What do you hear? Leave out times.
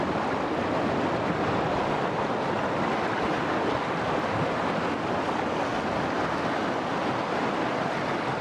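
River in flood: a steady, loud rush of turbulent, muddy floodwater churning past in standing waves.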